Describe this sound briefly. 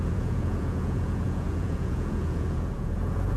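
Cessna 172's piston engine and propeller drone heard from inside the cabin, running steadily in flight.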